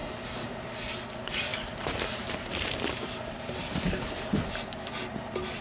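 Soft rubbing and rustling as a brush spreads liquid penetrating epoxy over a cedar board, with a short light knock about four seconds in.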